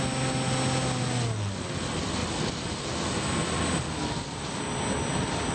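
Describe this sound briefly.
Skywalker FPV plane's electric motor heard through the onboard camera.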